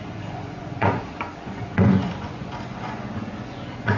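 Knocks and clunks from the North Bayou NB F80 monitor arm as it is handled and swung into position on its desk clamp. There are three: about a second in, a sharper and louder one at two seconds, and another near the end.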